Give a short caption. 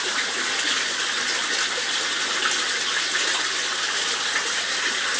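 Water from an inflow pipe splashing into a koi pond, a steady, unbroken rush of running water.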